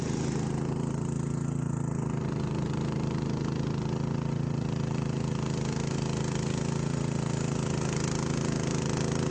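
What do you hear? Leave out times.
Snow blowers running steadily while clearing deep snow.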